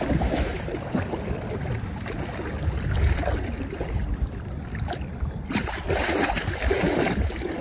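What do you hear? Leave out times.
Water splashing and sloshing unevenly as golden retrievers wade and swim through shallow water.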